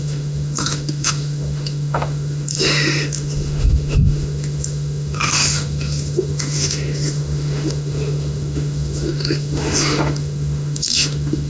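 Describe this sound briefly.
Close-miked chewing and crunching of crispy fried breaded katsu, with small wet mouth clicks. A few low thumps come through.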